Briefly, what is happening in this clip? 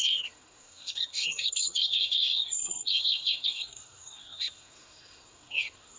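Small birds chirping and singing.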